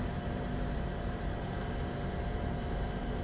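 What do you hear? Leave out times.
Steady hum of a Singapore MRT train standing at a station, its ventilation and onboard equipment running, with a few faint steady tones over an even rushing noise.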